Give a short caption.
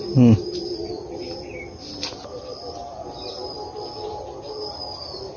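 Birds chirping over a steady, high-pitched drone of insects.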